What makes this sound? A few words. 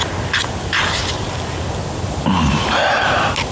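fork on pan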